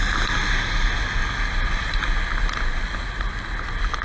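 Steady wet hiss of rain and water on wet pavement, with scattered light ticks and a low rumble of wind on the microphone.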